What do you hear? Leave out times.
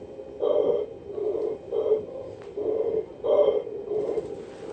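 Running noise inside an ES2G Lastochka electric train in motion.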